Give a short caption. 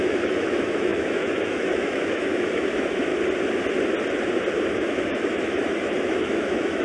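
Shallow, rocky river running over rapids.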